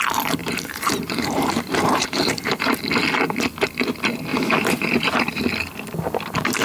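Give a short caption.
Close-miked biting and chewing of cheese pizza folded around a sausage, with dense small mouth clicks.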